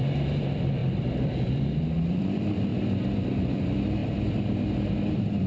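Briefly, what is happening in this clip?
Ford pickup truck's engine revving hard in repeated rises and falls while the stuck truck strains up a slope against a tow line.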